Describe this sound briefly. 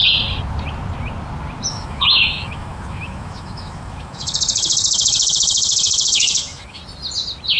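Small songbirds, chickadees among them, calling with many short high chirps.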